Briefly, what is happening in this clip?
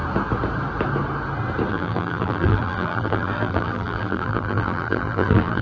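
Distant fireworks going off: scattered bangs and crackles with a few deeper thumps over a dense, steady city din.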